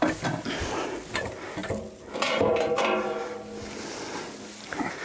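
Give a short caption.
Irregular metal scraping, rattling and clinking as a folding attic ladder's metal frame, hung on threaded rods, is pulled up and adjusted in the ceiling opening by hand.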